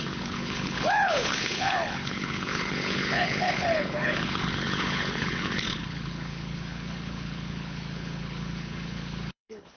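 Gas chainsaw engine running, settling to a steadier, quieter idle about five and a half seconds in. A few short voice calls come over it early on.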